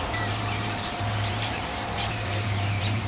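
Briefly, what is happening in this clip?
Small birds chirping and twittering, many short quick calls overlapping throughout, over a steady low hum.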